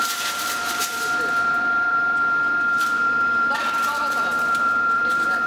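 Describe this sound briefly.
Factory noise around a wire mesh welding machine: a steady high-pitched whine, people talking, and sharp metallic clatter from steel wires being handled on the feeding rack.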